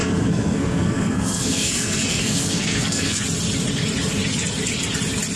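Water running from the wok station's tap into a hot wok and hissing, over the steady low rumble of the gas wok burner. The hiss comes in about a second in; the burner's rumble drops away near the end.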